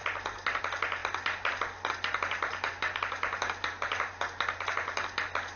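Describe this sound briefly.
Asalato (kashaka) being played: the two seed-filled shells rattle and clack together in a fast, steady rhythm of sharp clicks.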